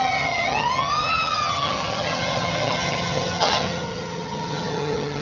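Fire truck sirens wailing: the pitch climbs, then falls slowly over several seconds, and climbs quickly again near the end, with more than one siren overlapping.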